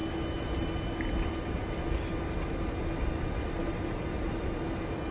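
Steady flight-deck noise of a large airliner rolling on the ground after landing: a constant low rumble with a steady hum running through it.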